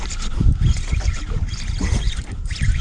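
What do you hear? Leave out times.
Water slapping and gurgling against a small boat's hull.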